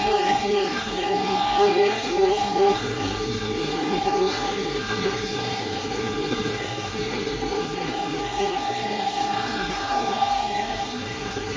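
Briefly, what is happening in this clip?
FLDM F3 CNC router's spindle running with a steady high whine as the machine cuts a wood-based board.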